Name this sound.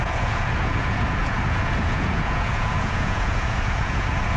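wind noise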